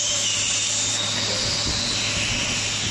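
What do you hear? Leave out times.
Hot air welding machine blowing hot air while it welds a PVC tarpaulin seam: a steady hiss with a wavering high whine over a low hum.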